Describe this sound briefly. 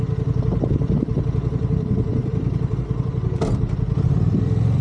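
Honda CB500X's parallel-twin engine idling steadily.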